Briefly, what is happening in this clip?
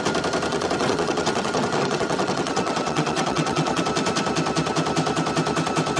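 Single-needle Brother PE800 embroidery machine stitching at speed: a rapid, even needle chatter.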